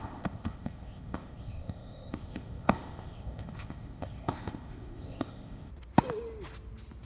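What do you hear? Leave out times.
Tennis rally on a hard court.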